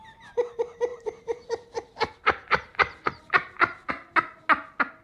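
A man laughing: a long run of short, rhythmic 'ha-ha' bursts, about four a second, starting about half a second in and stopping just before the end.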